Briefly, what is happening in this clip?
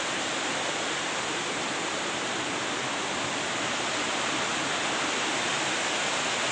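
Waterfall cascading over stepped rock.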